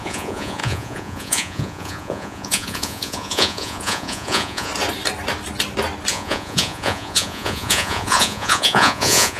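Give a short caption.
Close-miked eating sounds: slurping hot and sour noodles and soup from a glass bowl, chewing, and chopsticks clicking against bowls and plates in irregular bursts, with a few longer slurps.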